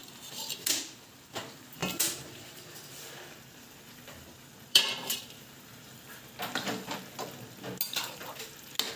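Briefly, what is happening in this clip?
A flat metal spatula stirring and scraping soya chunks through wet masala in a metal kadhai, with irregular clinks of metal on metal against a low sizzle.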